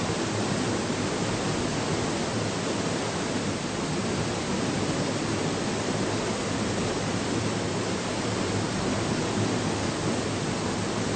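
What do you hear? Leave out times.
Waterfall pouring into its plunge pool: a steady, unbroken roar of falling water.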